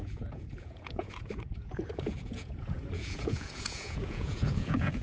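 Small waves lapping against the hull of a drifting Yamaha WaveRunner jet ski, with scattered knocks and clicks from handling a caught fish and a cooler. A brief hiss lasting about a second comes about three seconds in.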